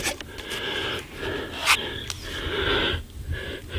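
Handling noise from a Reconyx trail camera's plastic case being worked open on a tree: rustling and rubbing with a few sharp clicks from its latch and cover, the loudest click about two seconds in.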